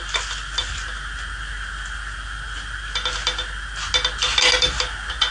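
Light clicks and taps from handling a wool-wrapped flower pot bird feeder with a wooden stick and a clear plastic dish attached. It is quiet at first, with scattered small clicks from about halfway, a cluster about four and a half seconds in, and sharper clicks near the end.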